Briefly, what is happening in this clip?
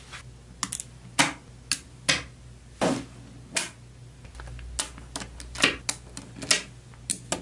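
Small neodymium magnet balls clicking and snapping together as slabs of them are handled and joined.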